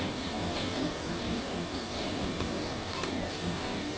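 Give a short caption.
Small birds chirping repeatedly with short, sharp calls, over a faint steady hum.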